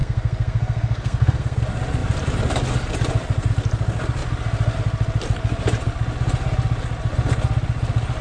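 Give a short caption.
Yamaha R15 V3's 155 cc single-cylinder engine running steadily at low revs in a low gear as the bike crawls over a rough dirt trail. Tyres crunch over loose stones, with scattered sharp ticks and clatters.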